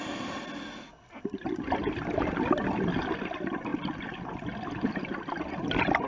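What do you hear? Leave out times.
Scuba diver breathing through a regulator underwater: a short hiss on each inhale and a long rush of exhaled bubbles, in a regular cycle of about five breaths.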